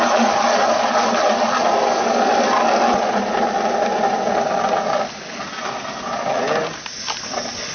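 Water jetting from a garden hose spray nozzle into a plastic bucket, a steady rush that drops in level about five seconds in as the bucket fills.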